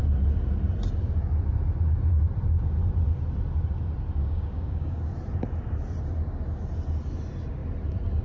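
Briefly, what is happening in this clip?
Steady low rumble of a car on the move, with engine and tyre noise heard from inside the cabin.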